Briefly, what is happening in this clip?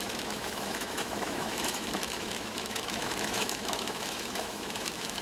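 Toyota Land Cruiser 120 driving on an unpaved forest road, heard from inside the cabin: a steady rumble of tyres and body noise with many small crackles and rattles.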